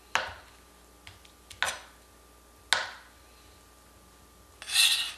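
Kitchen knife chopping through a block of tofu onto a cutting board: three sharp knocks about a second apart. Near the end comes a short scraping clatter as the knife blade carries the diced tofu onto a ceramic plate.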